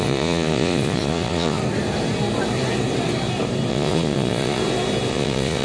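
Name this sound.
dirt bike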